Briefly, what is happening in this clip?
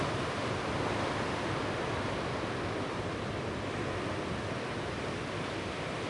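Ocean surf: large waves breaking and white water rushing, a steady wash of noise.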